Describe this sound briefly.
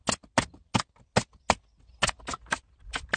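Pneumatic brad nailer firing nails into scrap pallet boards.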